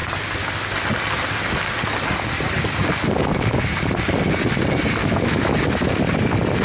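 Wind buffeting a phone's microphone, a rumbling, crackling rush that grows louder about two and a half seconds in.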